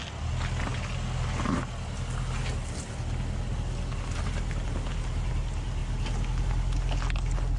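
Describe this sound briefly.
Range Rover Sport SUV crawling slowly down a rocky trail and past close by: its engine runs low and steady while the tyres crunch, click and knock over loose rocks and gravel.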